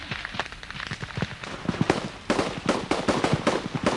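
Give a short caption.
Small-arms gunfire.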